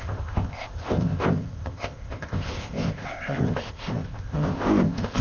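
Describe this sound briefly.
Hands pressing and smoothing jute sound-deadening felt onto the inside of a car's metal roof panel: irregular soft thumps and rubbing.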